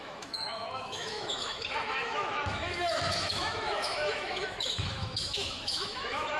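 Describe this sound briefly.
A basketball dribbled on a hardwood gym floor in live play, repeated thuds echoing in a large gym, under the shouts and talk of players, coaches and spectators.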